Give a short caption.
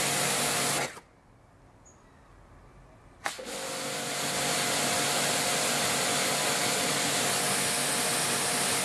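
Karcher K5.55M pressure washer running, its electric motor and pump humming under the hiss of the water jet.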